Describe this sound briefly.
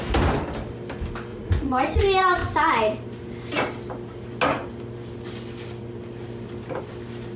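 A few sharp knocks and clatters of kitchen things being handled on a table and counter.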